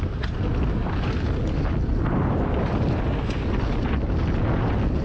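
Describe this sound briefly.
Wind buffeting the microphone and tyre rumble as a mountain bike is ridden fast down a dirt jump line, with a few sharp clicks and rattles from the bike.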